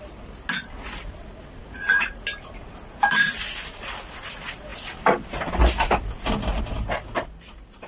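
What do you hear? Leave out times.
A spoon clinking against a ceramic mug while something is stirred in.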